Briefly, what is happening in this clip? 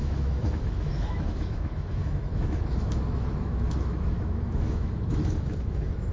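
Scania N230UD double-decker bus heard from inside the passenger saloon while under way: its five-cylinder diesel engine drones steadily along with road noise, the low rumble swelling and easing as the bus pulls.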